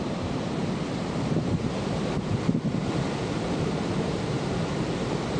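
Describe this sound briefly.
Steady rush of falling water from Niagara's Horseshoe Falls.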